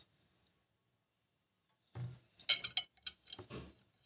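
A ceramic plate clinking and knocking as hands handle and press a bread sandwich down on it. After about two seconds of near silence come a string of sharp clinks and soft knocks.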